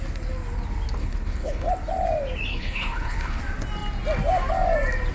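A dove cooing, a phrase of two short notes then a longer drawn-out note, heard twice about three seconds apart, with faint chirps of small birds.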